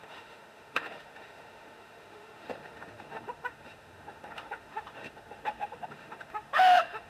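Backyard chickens clucking in short, scattered calls, with a sharp click about half a second in and one loud, brief sound near the end.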